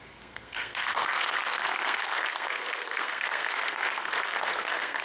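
Audience applauding, the clapping starting about half a second in and holding steady until near the end.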